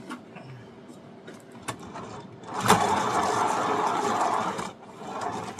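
A paint-pour turntable spun hard by hand with a wet canvas on it: a click about two and a half seconds in, then a steady whirring rush for about two seconds that dies away. It was spun too hard.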